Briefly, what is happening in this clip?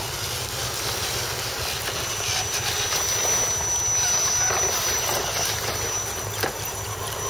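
Radio-controlled electric scale crawler trucks driving slowly over dry leaf litter.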